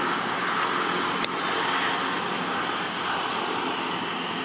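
Steady outdoor background hiss, with one sharp click just under one and a half seconds in.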